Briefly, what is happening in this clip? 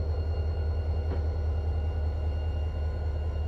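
Diesel-electric locomotive engine running as the CLP-class locomotive CLP9 moves slowly onto a turntable.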